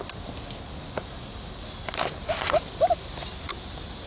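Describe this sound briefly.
Newfoundland puppies whimpering and yipping in short, high cries.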